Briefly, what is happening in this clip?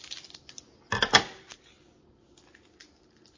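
Scissors cutting a plastic trading-card pack wrapper, which crinkles and tears as it is opened.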